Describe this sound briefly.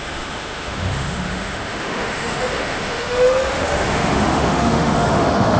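Small hatchback's engine running as the car moves slowly.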